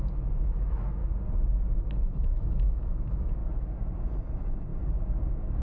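Steady low rumble of a moving car heard from inside its cabin: road and engine noise, with a few faint ticks near the middle.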